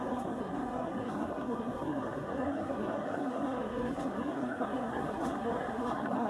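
A steady engine drone at an even level, a low hum under a wide hiss.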